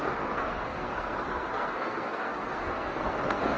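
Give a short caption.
Sea waves washing over and breaking against a rocky shore.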